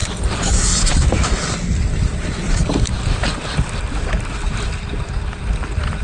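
Wind rumbling on the microphone over water lapping at a small fishing boat, with a few sharp knocks and clicks, the loudest about a second in.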